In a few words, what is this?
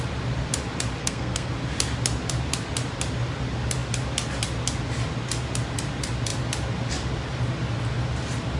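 paintbrush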